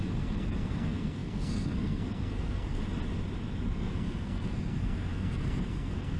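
Yamaha MT motorcycle engine running steadily while riding at road speed, mixed with wind rushing over the microphone.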